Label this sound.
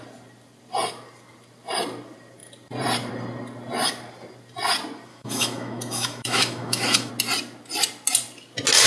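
file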